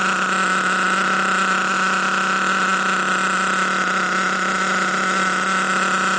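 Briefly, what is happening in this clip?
HPI Trophy Truggy 4.6's small nitro engine running steadily on its stand during break-in, kept below full revs.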